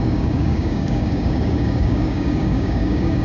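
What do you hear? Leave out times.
Airbus A321 cabin noise on final approach: a steady low rumble of airflow and engines, with faint steady engine tones above it.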